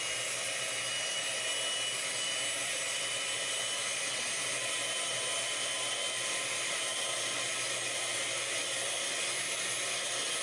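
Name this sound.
electric mixer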